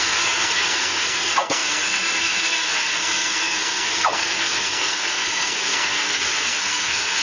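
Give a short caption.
Die grinder with a long-shank bit running steadily while grinding inside the cast-iron exhaust port of a small-block Chevy cylinder head: a high, steady whine over a grinding hiss.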